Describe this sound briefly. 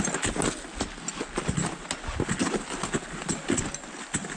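Ice axe picks and crampon front points striking hard snow and ice in uneven runs of sharp knocks and crunches as climbers kick and swing their way up an ice wall.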